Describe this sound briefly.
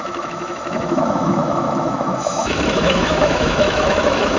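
Muffled underwater ambience with a scuba diver's regulator exhaust.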